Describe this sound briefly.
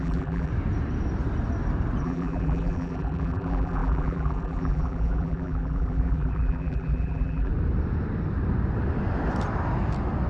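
City street traffic: passing cars swelling and fading over a steady low rumble.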